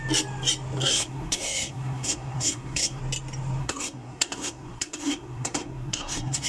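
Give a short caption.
Metal spoon scraping and clinking against a wok as it stirs shrimp paste frying in oil with onion, garlic, ginger and chilies, over a steady light sizzle.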